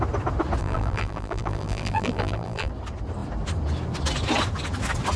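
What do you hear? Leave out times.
Handling noises: irregular sharp clicks and taps with rustling as hands move the orange high-voltage cables on the transaxle and sleeves brush against the parts.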